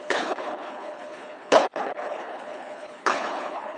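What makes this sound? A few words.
padel racket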